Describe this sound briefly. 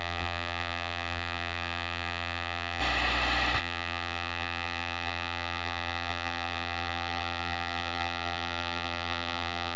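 Massey Ferguson tractor's diesel engine running steadily under load while pulling a spring-tine cultivator through the soil.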